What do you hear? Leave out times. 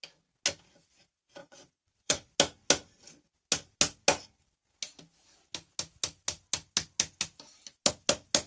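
Hand hammer striking a red-hot steel bar on the horn of an anvil, bending it round into a ring.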